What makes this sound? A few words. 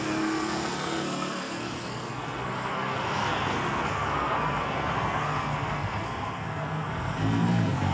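train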